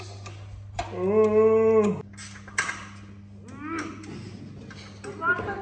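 Adjustable spanner clinking against metal fittings in an engine bay: a series of sharp metallic clicks and taps. Over it a voice holds one steady note for about a second, starting about a second in, with brief vocal sounds later.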